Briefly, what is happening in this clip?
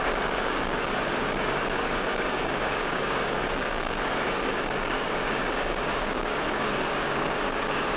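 Steady engine drone and road noise inside a truck cab at highway speed, holding even throughout.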